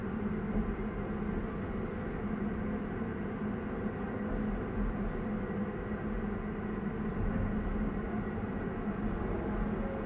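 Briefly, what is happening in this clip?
Excavator's diesel engine running steadily as it digs, heard from inside the operator's cab.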